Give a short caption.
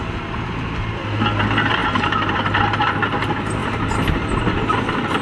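Small crawler bulldozer working dirt: its diesel engine runs with a steady drone under a continuous rhythmic clatter of the steel tracks.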